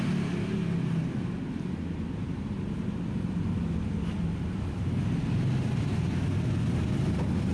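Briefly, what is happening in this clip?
A motor vehicle engine running with a steady low hum.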